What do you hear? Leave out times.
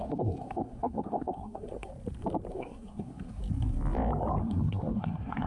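Muffled underwater water noise heard through a submerged camera.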